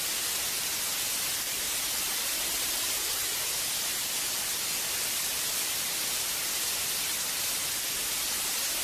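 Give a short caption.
Television static from a no-signal channel: a steady, even hiss that is strongest in the treble.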